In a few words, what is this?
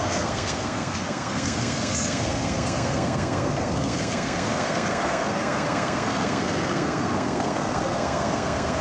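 surf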